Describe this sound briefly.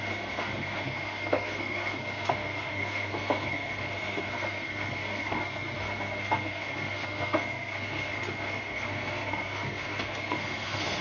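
Siemens Siwamat Perfecta SL washing machine starting up suddenly and running steadily on its Delicates cycle.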